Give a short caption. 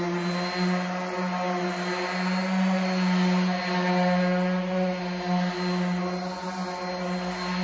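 DeWalt random orbital sander running steadily while being worked over a wooden tabletop: a constant motor hum whose pitch wavers slightly as the pad is pressed and moved across the wood.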